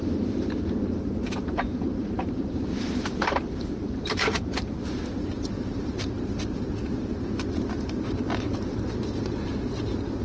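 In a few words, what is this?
kitchen utensils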